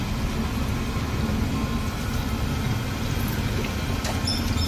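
Pav vada (batter-coated bread with spiced potato filling) deep-frying in a large iron kadai of hot oil: a steady sizzle over a low rumble, with a few light clinks of the slotted spoon near the end.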